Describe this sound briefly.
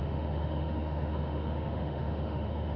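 Cessna 172N Skyhawk's four-cylinder Lycoming piston engine and propeller running steadily in flight, heard from inside the cockpit as an even, unchanging drone.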